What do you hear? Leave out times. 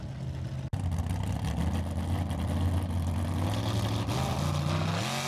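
A lifted mud-bog truck's engine running at low revs.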